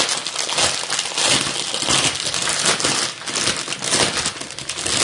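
Small clear plastic bags of diamond-painting drills crinkling and rustling as they are handled and sorted through.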